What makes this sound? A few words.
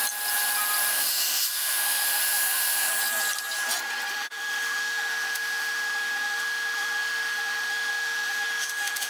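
table saw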